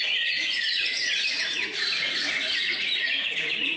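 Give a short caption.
Many caged songbirds singing at once: a dense, unbroken chorus of overlapping rapid chirps and trills.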